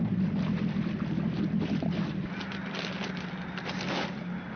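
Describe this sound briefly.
A dinghy's small outboard motor running under way with wind and water noise.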